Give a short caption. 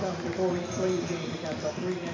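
Indistinct speech over low background noise.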